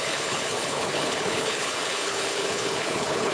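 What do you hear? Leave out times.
Ice slurry handling machinery running: a continuous dense mechanical rattle over a steady hum that wavers in places.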